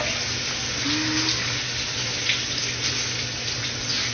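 Kitchen tap running in a steady stream of water.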